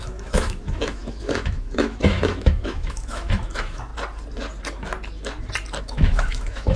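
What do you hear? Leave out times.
Close-miked eating sounds: fingers squishing rice and curry together on a plate, with wet chewing and lip smacking in many irregular clicks.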